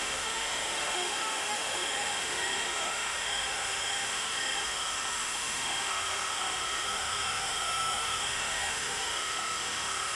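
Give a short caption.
E-flite Blade SR120 micro electric RC helicopter in flight: a steady high whine from its electric motor with the whir of the rotor blades. The low rotor hum drops out and returns several times as it manoeuvres.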